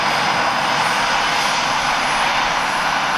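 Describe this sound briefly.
Airbus H135 helicopter with twin Pratt & Whitney PW206B3 turboshaft engines running on the ground: a steady, loud turbine and rotor noise. A high whine rises slowly in pitch throughout.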